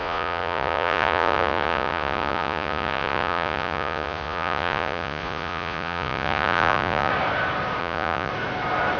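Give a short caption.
The four GEnx jet engines of a Lufthansa Boeing 747-8 at takeoff thrust during the takeoff roll and lift-off: a loud rushing noise with steady whining tones.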